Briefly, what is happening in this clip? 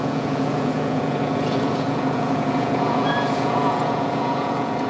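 Boat engine running steadily with an even, pitched drone.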